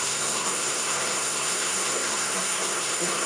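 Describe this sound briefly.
Large vertical sawmill bandsaw sawing a teak log as the rail carriage feeds it through the blade, a loud steady machine noise with a hiss of the blade in the wood.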